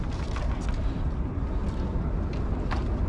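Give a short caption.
Wind buffeting the microphone outdoors as a steady low rumble, with a few faint ticks scattered through it.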